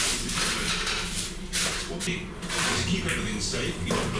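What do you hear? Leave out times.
Plastering trowel scraping sand-cement render on and off a board and spreading it onto the wall.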